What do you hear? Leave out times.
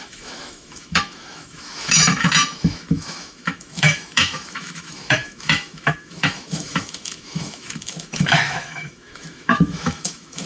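Steel tire irons and a manual tire changer's mounting bar clanking and scraping against a steel tractor wheel rim as a tire bead is levered on, in irregular clanks and clinks, some coming in quick runs.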